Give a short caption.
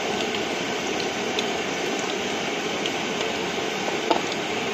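Ground pork sizzling steadily in a frying pan over a gas burner.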